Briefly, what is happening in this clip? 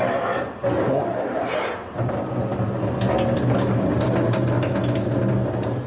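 Water spraying from a kitchen sink tap into the sink, a steady hiss with spattering, over a steady low mechanical hum.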